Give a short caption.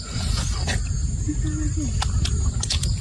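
A person eating cooked fish close to the microphone: wet chewing and lip smacking with sharp mouth clicks scattered throughout, over a steady high insect drone.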